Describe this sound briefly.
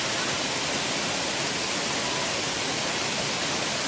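Small waterfall cascading over rocks into a stream pool: a steady rush of water.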